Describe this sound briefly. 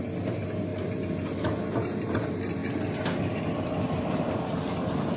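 Hitachi hydraulic excavator's diesel engine running steadily under work.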